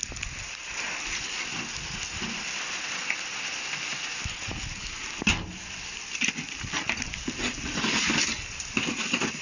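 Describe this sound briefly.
Heavy rain falling steadily on car bodywork and paving, with irregular knocks and rustles close to the microphone.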